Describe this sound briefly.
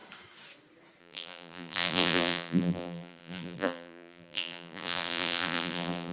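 A miniature pinscher's feet pattering and scrabbling as she runs across carpet and a hardwood floor, with irregular clicks and several sharp knocks.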